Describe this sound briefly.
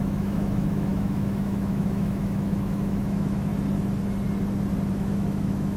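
A steady, unchanging low hum with a faint background hiss.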